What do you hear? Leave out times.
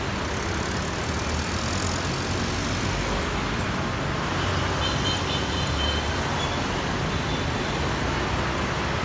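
Steady road traffic of motorbikes and cars passing on a multi-lane city street, with a few short horn beeps.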